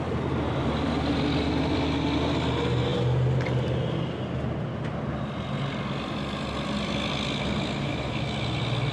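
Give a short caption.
Road traffic: several cars and a truck driving past one after another, each rising and fading as it goes by.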